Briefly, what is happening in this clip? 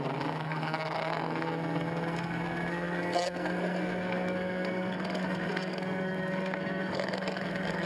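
Diesel engine of a CAT compact track loader running steadily at working speed, driving a Brontosaurus forestry mower head as it clears brush.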